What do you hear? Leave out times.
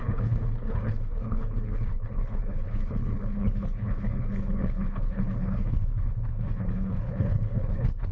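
Steady low rumble of wind buffeting a moving camera's microphone while riding along a paved path, with tyre noise and a faint hum underneath.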